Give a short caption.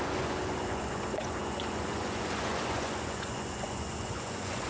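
Single-engine floatplane's propeller engine running steadily.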